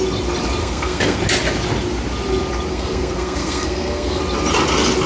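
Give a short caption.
Hydraulic excavators' diesel engines running under load, a steady low rumble, with scattered clanks and knocks from the digging.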